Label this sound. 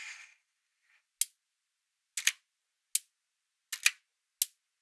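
magnetic balls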